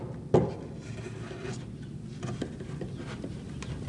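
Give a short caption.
Wooden boards of a dovetail joint knocking and rubbing together as the joint is fitted by hand, with four sharp wooden knocks and scraping in between, over a steady low background noise.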